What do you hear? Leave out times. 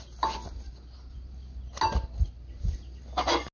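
Metal parts of folding camp furniture clinking and clacking as a chair and table are unfolded and set up. The sharp knocks come in scattered strikes.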